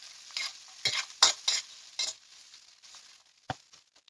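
Spatula scraping and stirring sliced onions, garlic, cashews and whole spices frying in oil in a wok: a few quick scrapes over a light sizzle in the first two seconds or so, then quieter, with a single knock near the end.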